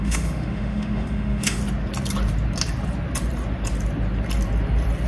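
Close-up chewing of a mouthful of crispy fried chicken fillet and mac and cheese, with small wet mouth clicks and smacks about twice a second.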